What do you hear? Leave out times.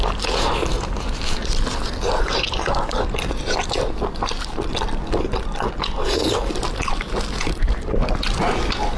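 Close-miked eating of razor clams in chili sauce: wet chewing and biting with lip smacks, full of small crackling mouth clicks.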